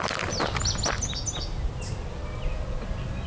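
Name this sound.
footsteps and rustling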